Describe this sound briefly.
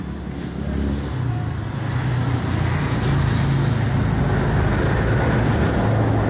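Scania L111 truck's diesel engine idling with a steady low throb.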